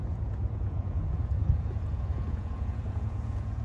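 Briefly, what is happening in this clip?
A 6.2-litre V8 idling steadily as a low rumble.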